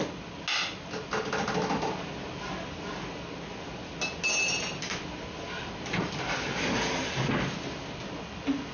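A spoon and dishes clinking and knocking in kitchen handling: two sharp ringing clinks, about half a second in and again about four seconds in, among softer knocks and rattles, with a duller thump near the end.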